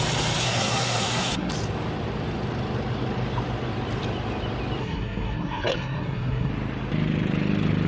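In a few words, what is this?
garden hose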